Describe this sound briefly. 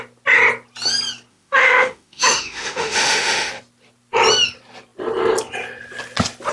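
Domestic cat meowing repeatedly.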